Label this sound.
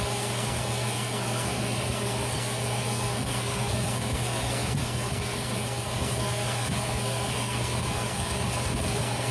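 oven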